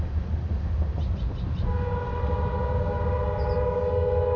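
A horn sounds one steady chord of several notes, starting about two seconds in and held for about three seconds, over a low steady rumble.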